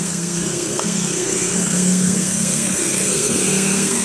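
A low, steady motor-vehicle engine hum, a little louder about one and a half seconds in, over a steady high buzz.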